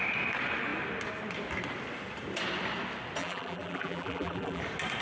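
Ice hockey arena noise during a stoppage in play: the end of a referee's whistle blast fades out within the first second, then steady rink noise with scattered sharp clacks of sticks and pucks on the ice and boards.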